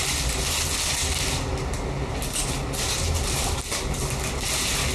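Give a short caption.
Plastic parts bags crinkling while small plastic Lego bricks click and rattle against each other and the wooden table as they are sorted and poured out, a steady run of small clatters throughout.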